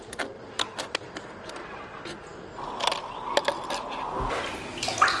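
A plastic bottle crackles and clicks sharply as it is handled. From about halfway in, water sloshes and drips in a plastic basin as a hand and the bottle dip into it.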